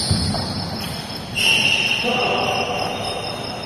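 Badminton racket striking a shuttlecock once with a sharp smack about a third of a second in, ringing in a large hall. Crickets chirp steadily behind it.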